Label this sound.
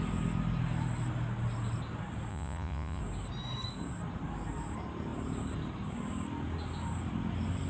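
engine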